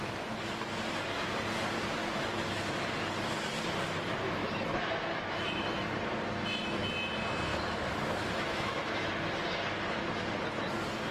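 Heavy diesel-hydraulic demolition excavators, a Hitachi long-front among them, running under load, with a constant crunching and rattling of concrete rubble being broken and falling. Two short high-pitched tones come about five and a half and six and a half seconds in.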